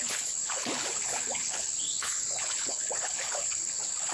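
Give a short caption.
Steady, high-pitched drone of insects, with scattered faint clicks and short chirps over it.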